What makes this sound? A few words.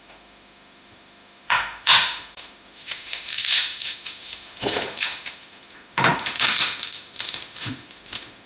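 garlic peeling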